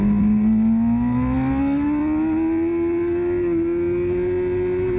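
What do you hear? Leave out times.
Kawasaki ZX-6R 636 inline-four engine running at racing speed.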